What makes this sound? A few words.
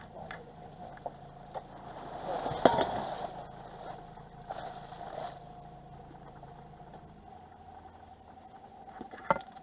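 fish splash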